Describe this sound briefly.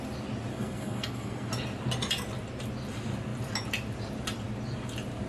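Stainless-steel fork and spoon clinking and scraping against a ceramic bowl of noodle soup as the noodles are stirred and lifted: scattered short clinks over a steady low hum.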